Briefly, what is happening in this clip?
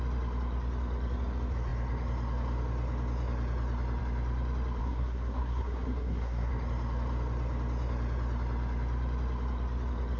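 Tractor engine running steadily.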